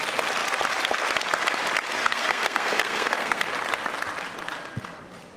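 Audience applauding, many hands clapping together, the applause dying away over the last second or so.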